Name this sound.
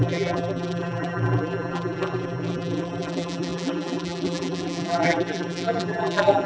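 forklift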